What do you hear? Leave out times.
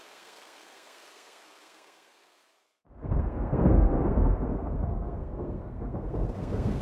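A faint hiss fades away to silence.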